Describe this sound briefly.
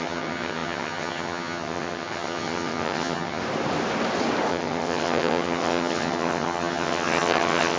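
Rushing surf and spray from a flybridge sportfishing boat's hull running fast through choppy inlet waves, with a faint steady engine drone underneath and wind on the microphone.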